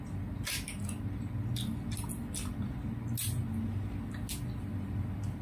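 Close-miked mouth sounds of eating spicy chicken feet: sharp wet smacks and sucking clicks, several of them at irregular intervals, over a low steady hum.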